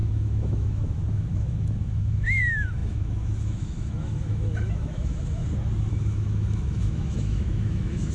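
Steady low rumble of a car engine idling, with a brief falling whistle about two seconds in.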